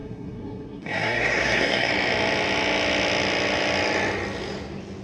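A loud, steady buzz starts suddenly about half a second in, holds for about three seconds and then fades out, over a constant low city hum.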